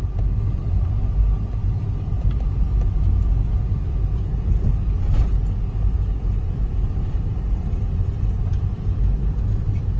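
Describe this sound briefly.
Car cabin noise while driving: a steady low rumble of engine and road, heard from inside the car, with a few light knocks.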